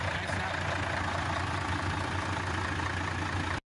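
Truck engine idling steadily, heard close in the engine bay with a constant low hum and a loud hiss; it cuts off abruptly near the end.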